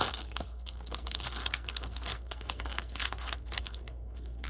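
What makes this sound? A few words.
card pack wrapper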